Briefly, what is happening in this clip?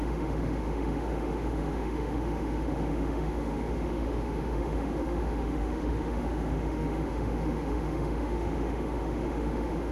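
A steady low rumble and hum of outdoor background noise.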